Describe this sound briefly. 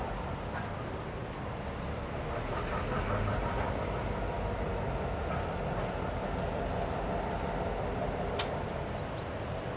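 Diesel locomotive and freight cars moving during switching.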